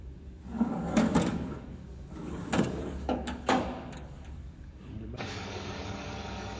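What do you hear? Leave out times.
Several heavy metal clunks and knocks as the crankshaft grinder is set up.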